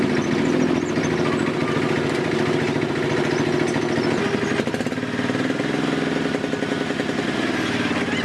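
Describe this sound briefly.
Small dump truck's engine running with a fast, steady chugging beat while the loaded bed tips up and dumps sand.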